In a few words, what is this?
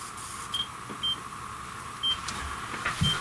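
camera timer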